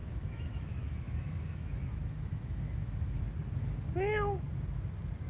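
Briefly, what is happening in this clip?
A young kitten meowing.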